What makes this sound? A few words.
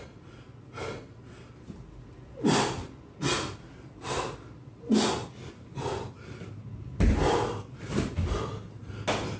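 breathing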